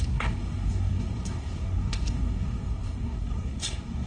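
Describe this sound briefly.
Scattered sharp clicks and taps of a plastic pry tool and a utility knife working adhesive tape on a phone's metal frame, over a low background rumble.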